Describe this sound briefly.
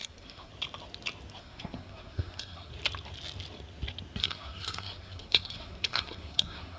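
A person chewing a mouthful of rice and cooked greens close to the microphone: many short, irregular mouth clicks and smacks.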